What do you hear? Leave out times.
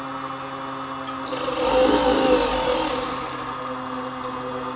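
Industrial sewing machine stitching a seam in short runs.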